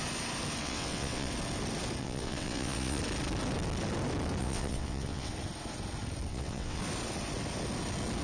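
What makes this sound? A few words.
motorcycle engine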